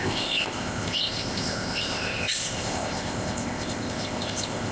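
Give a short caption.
Yellow-wattled lapwing calls.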